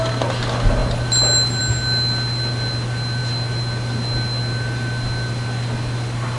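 A metal bell struck once about one and a half seconds in, its clear high tones ringing on and slowly fading over several seconds, over a steady low hum.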